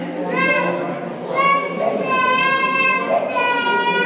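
A baby crying: a run of high-pitched wails, each about a second long, one after another.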